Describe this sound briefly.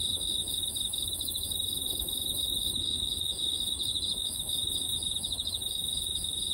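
Chorus of night-singing insects: a steady, rapidly pulsing trill.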